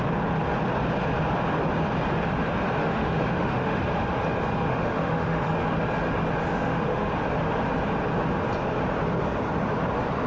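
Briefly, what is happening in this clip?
Steady running noise heard inside a C751B metro train car cruising between stations: a constant rumble of wheels on rail, with a faint whine coming and going.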